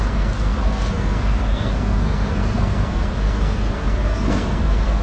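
Steady low rumble of running machinery, like a large engine idling, under a constant wash of background noise.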